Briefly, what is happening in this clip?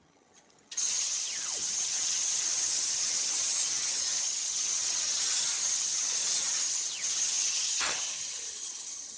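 Angle grinder with an abrasive disc grinding a steel saw blade: loud grinding noise with a high steady whine.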